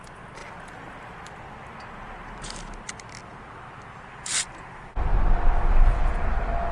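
Two short hisses of a PB Blaster aerosol can spraying penetrating oil through its straw, the second one louder, over a quiet background. About four and a half seconds in, the sound switches suddenly to loud wind buffeting on the microphone.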